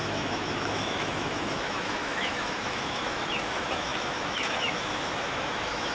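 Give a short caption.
Outdoor ambience of insects trilling.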